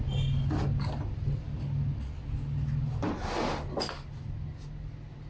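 Steel bar clamps clacking and knocking against the wooden frame as they are set in place and tightened, a few sharp knocks with a short clatter about three seconds in. A steady low hum runs underneath and fades about three and a half seconds in.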